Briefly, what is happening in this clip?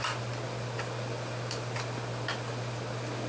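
3D-printed plastic trigger parts clicking and knocking together as the main trigger is fitted into the trigger block: a scattering of short, sharp clicks.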